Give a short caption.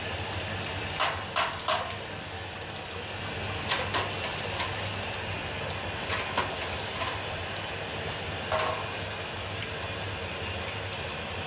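Clinks and knocks of food and utensils handled in a stainless steel tray and foam takeaway boxes, a few sharp ones scattered through, over a steady background hum.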